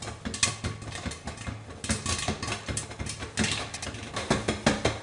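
Popcorn kernels popping in hot oil inside a lidded pot, many sharp pops in quick, irregular succession, with the pot shaken back and forth on a glass-top electric stove. The popping is near its end, just before it slows to a few seconds between pops.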